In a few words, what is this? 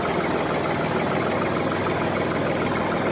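vehicle horn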